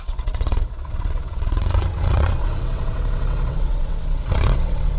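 Sonalika diesel tractor engine running hard under load as it tries to pull a loaded trolley out of deep sand where it is stuck, with louder surges about two seconds in and again near the end.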